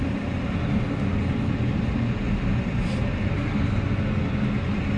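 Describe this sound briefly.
Loader tractor's diesel engine running steadily, heard from inside the cab as the loader works.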